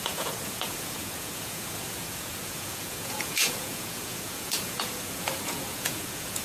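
Scattered light clicks and taps of a plastic car dashboard air vent housing and pliers being handled during a repair, with one sharper click about three and a half seconds in.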